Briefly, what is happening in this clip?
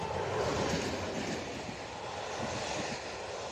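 A ČD class 749 diesel locomotive passing at speed with passenger coaches.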